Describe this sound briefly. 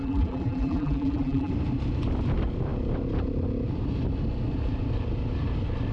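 A vehicle engine running continuously, its pitch shifting up and down a little several times as the speed changes.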